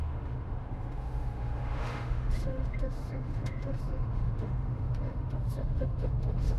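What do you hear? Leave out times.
Car engine and road noise heard from inside the cabin, a steady low rumble as the car drives slowly.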